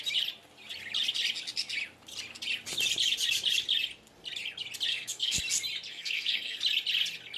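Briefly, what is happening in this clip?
A flock of budgerigars chattering and chirping continuously in quick, overlapping calls, with a few short lulls.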